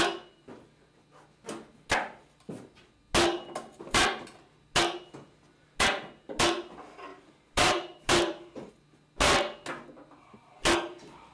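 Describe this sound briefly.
A kitchen knife chopping through vegetables onto a wooden cutting board.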